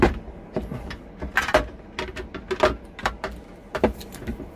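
Hand pop rivet gun being worked on a thin sheet-metal disc: an irregular run of sharp metallic clicks and knocks, the loudest about one and a half seconds in, as the gun is squeezed and the disc shifts.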